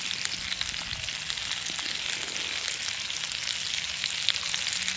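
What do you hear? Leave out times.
Sausages and potato slices sizzling in hot fat in an aluminium pan over a campfire, a steady crackling hiss with scattered small pops and light spoon clicks as the fat is spooned over.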